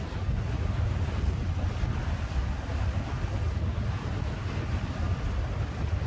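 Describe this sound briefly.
Wind buffeting the microphone in a heavy, steady low rumble, over the hiss of choppy waves and water rushing past the hull of a small sailboat under sail.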